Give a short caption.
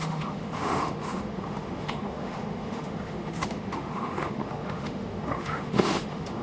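A person eating instant cup noodles with a fork.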